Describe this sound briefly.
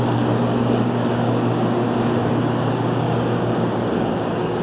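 Steady low mechanical drone: a constant hum with a rushing hiss over it, dipping briefly a few times.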